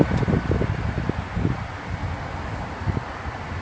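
Outdoor background rumble with wind on the microphone, with a few soft knocks in the first second or two before it settles to a steady low noise.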